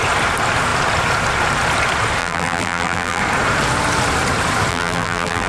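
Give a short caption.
Battered chicken deep-frying in hot oil in a cast-iron cauldron (gamasot): a steady, dense sizzle and bubbling, with a few faint clicks.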